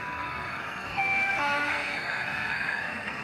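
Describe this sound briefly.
Sound-fitted (DCC) model diesel locomotive running, its onboard speaker giving a steady engine sound.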